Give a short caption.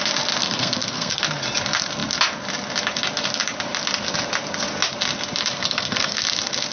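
Angle grinder with a flap disc grinding a steel knife blade.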